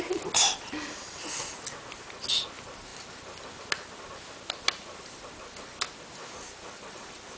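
Light clicks and taps of jigsaw puzzle pieces being handled and set down on a wooden parquet floor: about four sharp, isolated clicks in the second half. Near the start, a toddler's brief vocal sound and a couple of short breathy noises.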